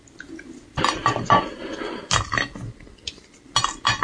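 Ice cream bars and their wooden sticks being handled over a ceramic plate: a series of light, sharp taps and clinks against the plate, starting about a second in.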